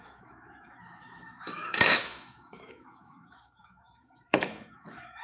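Stemmed drinking glass clinking: one loud ringing clink about two seconds in, then a shorter knock about two and a half seconds later.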